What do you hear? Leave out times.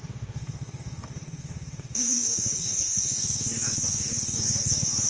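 A motor running.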